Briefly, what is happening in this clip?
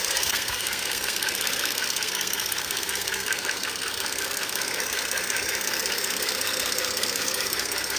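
A 2009 Dodge Journey SXT's 3.5-litre V6 idling, heard up close, with a fast, steady clicking, tapping noise. The owner takes it for the rocker arm assemblies: a sheared pin lets the rocker shafts shift, so the rocker arms no longer get enough oil.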